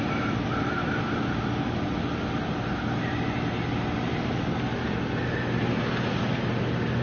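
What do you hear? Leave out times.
Car engine and road noise heard from inside the cabin while driving.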